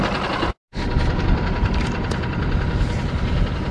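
Small boat's engine running steadily at tick over, with a short break in the sound just under a second in.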